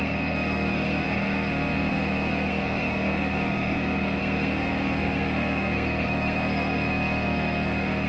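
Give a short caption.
Electric air compressor running steadily off a 2000-watt battery inverter, with a Honda EX1000 generator running alongside. A thin, steady high whine sits over the low hum, and nothing changes through the run.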